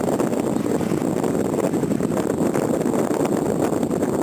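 Off-road 4x4 on oversized tyres driving over loose gravel, its engine running under load, with wind buffeting the microphone.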